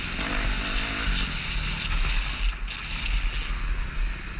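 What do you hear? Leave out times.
Kawasaki KX250F four-stroke single-cylinder dirt bike engine revving up and down as it is ridden.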